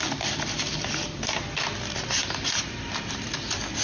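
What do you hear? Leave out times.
Sheet of notebook paper being folded and creased by hand: irregular light crinkles and rustles, a few sharper crackles among them.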